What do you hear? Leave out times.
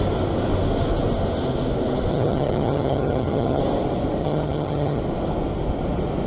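Ocean surf breaking and washing over rock ledges: a steady, continuous rush of water.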